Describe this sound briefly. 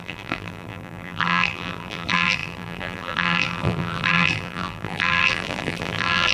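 Domestic geese honking.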